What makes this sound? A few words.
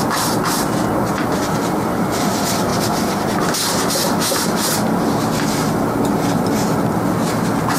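paintbrush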